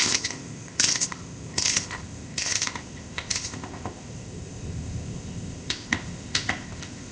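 Ratchet of a click-type torque wrench, clicking in short bursts with each back-stroke as an intake manifold bolt is run down, about one burst a second. It pauses for a couple of seconds, then clicks a few more times near the end.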